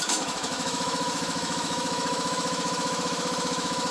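A John Deere riding mower's 17.5 hp Briggs & Stratton engine spinning over under power with a steady, fast, even beat. Its cam's compression release is broken, so the engine won't crank normally unless it is first turned backwards by hand to relieve compression.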